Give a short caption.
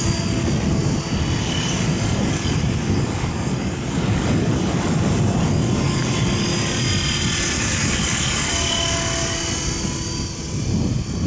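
Outrage Fusion 50 radio-controlled helicopter in flight.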